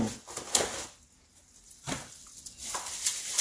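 Rustling and crinkling of a padded paper mailer and the clear plastic bag inside it as the envelope is cut open with scissors and the item is pulled out, with denser crinkling from about two and a half seconds in. A short falling, voice-like tone sounds right at the start.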